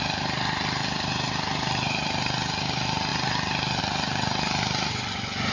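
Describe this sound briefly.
Walk-behind power tillers' diesel engines running steadily under load while tilling between sugarcane rows, with a fast, even engine beat. Voices can be heard in the background.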